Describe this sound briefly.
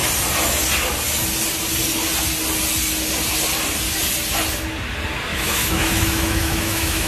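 Steady machine hum with a hiss of spray in a car-wash bay.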